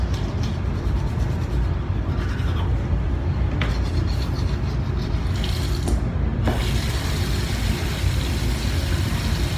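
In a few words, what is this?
water tap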